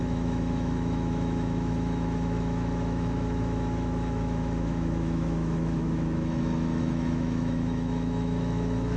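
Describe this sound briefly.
Sprint Race car's V6 engine heard from inside the cockpit, running hard.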